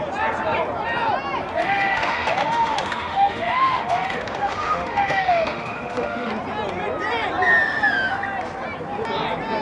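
Several voices shouting and calling to one another at once, overlapping throughout: players' on-field calls during touch football play.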